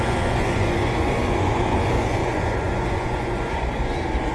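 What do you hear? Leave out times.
Trane XE1000 central air conditioner condensing units running: a steady mechanical hum from the outdoor fans and compressors, with a few held tones.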